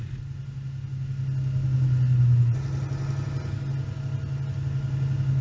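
Heavy tractor engine idling with a steady low hum.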